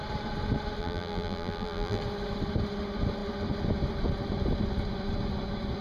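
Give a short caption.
Electric boat motors running under way: a steady motor whine over the rush of water and wind.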